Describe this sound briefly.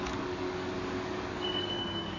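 Pedestal AC fan running fast on a TRIAC phase-control speed controller: a steady rush of air with a motor hum.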